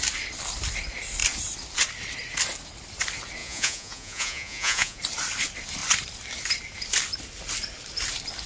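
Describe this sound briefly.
Footsteps of people walking on a dirt track through long grass, an uneven run of soft crunches and scuffs that goes on throughout.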